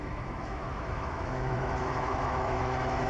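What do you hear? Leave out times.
WDG4 (EMD GT46MAC) diesel locomotive hauling a passenger train, its engine and wheels growing steadily louder as it approaches.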